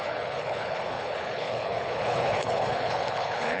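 Steady ballpark crowd noise, with a single sharp pop about two and a half seconds in: a pitch smacking into the catcher's mitt on a swinging strikeout.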